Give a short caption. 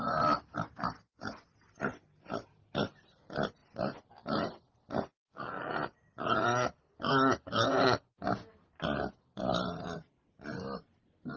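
Wild boar grunting over and over in a rapid series of short grunts.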